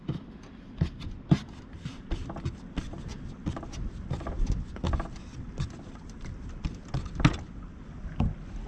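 Hands kneading a ball of damper dough on a floured surface: irregular soft slaps and knocks, the strongest about seven seconds in, over a low rumble of wind.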